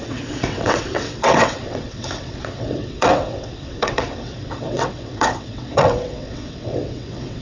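Irregular plastic clicks and knocks from the toy tray of a baby walker being handled, with a few sharper knocks among softer taps.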